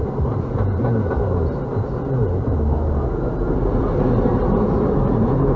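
MBTA commuter rail coaches rolling past, a steady low rumble of wheels on the rails, growing a little louder near the end as the diesel locomotive pushing the train comes alongside. Heard muffled from inside a parked car.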